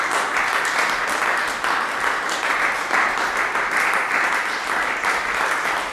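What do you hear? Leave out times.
Audience applauding.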